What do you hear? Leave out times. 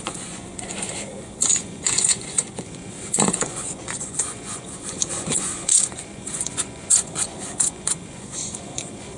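Small plastic building bricks clicking and clattering as loose pieces are picked up and pressed together. The sharp clicks are scattered.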